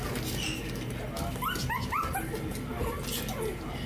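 Puppies whimpering and yipping, with a few short, high, rising squeals about halfway through.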